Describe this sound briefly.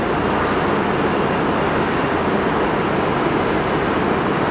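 Steady, even rushing noise with no distinct events, growing slowly louder.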